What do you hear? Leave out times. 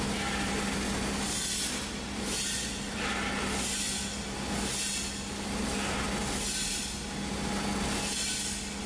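Toy stuffing machine running with a steady hum while its filling nozzle blows fibre stuffing into a plush toy in hissing air blasts.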